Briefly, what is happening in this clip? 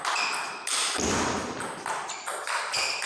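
Table tennis rally.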